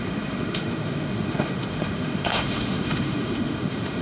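Hands digging in wet mud among stiff mangrove roots: a few small clicks and one sharp, woody crack about two seconds in, over a steady low rustle.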